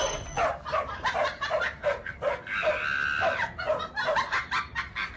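A dog barking in a rapid run of short, high yaps, about four a second, with a longer drawn-out higher note near the middle.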